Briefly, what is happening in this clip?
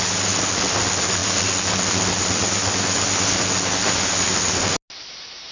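Steady hissing wash of water in an ultrasonic tank under ultrasonic drive, with water running in through a tube.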